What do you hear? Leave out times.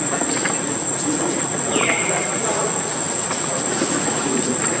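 Steady high-pitched drone of insects.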